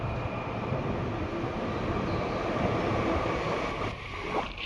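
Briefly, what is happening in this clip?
Tokyu 8500 series electric train arriving at an underground platform: a rumble that swells as it comes in.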